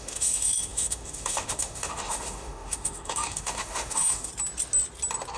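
Ilco metal key blanks clinking and jangling as they are slid one at a time onto a metal pegboard display hook, with many small irregular clicks.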